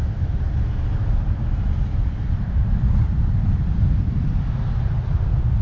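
Wind buffeting the microphone of a camera mounted on the hood of a moving car: a steady, fluttering low rumble, with the car's road noise underneath.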